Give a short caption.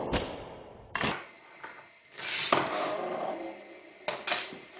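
A series of sharp knocks and clatters, hard objects striking a hard surface, each dying away quickly.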